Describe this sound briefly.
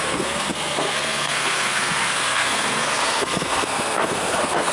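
Car rolling slowly with its window open: engine running and wind on the microphone.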